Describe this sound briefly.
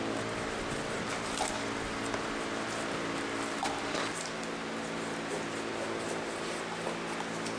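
Paintbrush dabbing and dragging wet resin into fiberglass mat, soft squishing and rubbing.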